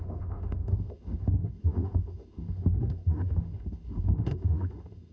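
Low, uneven rumbling of wind and water around a small open boat drifting at sea, with a few faint knocks.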